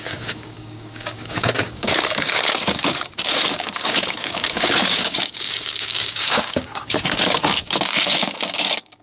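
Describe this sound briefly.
Small spare parts and plastic packaging clattering and rattling as a hand rummages through a clear plastic storage box.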